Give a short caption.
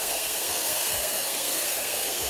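Kranzle Therm CA11/130 hot pressure washer spraying heated pre-wash solution from its lance nozzle against a brick wall: a loud, steady hiss of the water jet.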